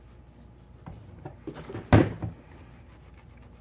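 Small handling noises on a workbench, with one loud, sudden clunk about two seconds in.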